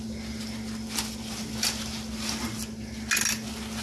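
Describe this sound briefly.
Pliers snipping and clinking against the metal inflator canister of a deployed car side airbag as it is taken apart: many sharp clicks and clinks at irregular intervals.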